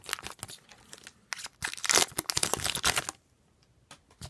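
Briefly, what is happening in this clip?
Foil wrapper of a hockey trading card pack being torn open and crinkled.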